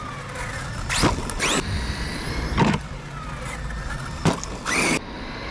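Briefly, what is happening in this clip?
Tekno MT410 electric RC monster truck driving hard on dirt, its brushless motor whining and revving up and down in sweeps.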